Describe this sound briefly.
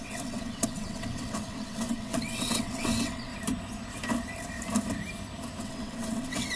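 Falcon chicks giving many short, high squeaky begging calls while an adult feeds them in the nest box.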